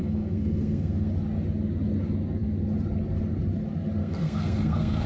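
Speedboat's outboard motor running steadily at speed, a low, even drone.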